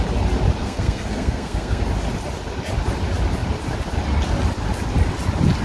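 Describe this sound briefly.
Outdoor background noise while walking.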